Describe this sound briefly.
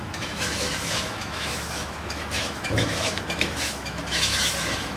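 A spatula stirring dry granulated sugar in a nonstick pot, an irregular gritty scraping swish with each stroke.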